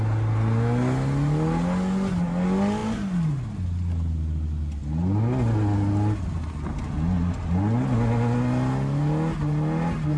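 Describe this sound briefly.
Nissan 240SX's CA18DET turbocharged four-cylinder engine revving hard under drift driving.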